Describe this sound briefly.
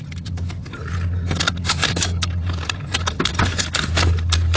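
Socket ratchet clicking in quick runs as the exhaust flange bolts are tightened.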